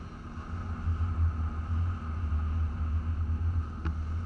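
Polaris Sportsman 550 ATV's single-cylinder engine running steadily under way, a low rumble. A single sharp click about four seconds in.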